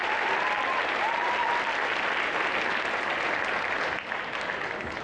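Audience applauding in an auditorium; the clapping dies down near the end.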